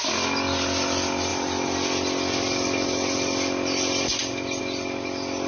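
A steady machine hum with several held, unchanging tones over a hiss, cutting in suddenly at the start; a single sharp click about four seconds in.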